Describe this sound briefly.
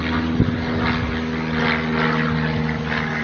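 Light propeller aircraft flying overhead.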